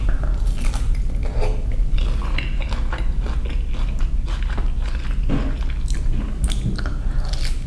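Close-miked chewing of a crispy, cheese-crusted quesobirria taco, with many small crunches and a fresh bite near the end.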